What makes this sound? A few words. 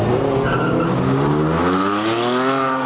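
car engine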